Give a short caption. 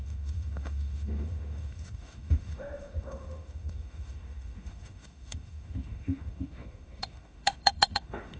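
Metal spoon scraping dry, salt-crusted soil, with a few sharp clicks.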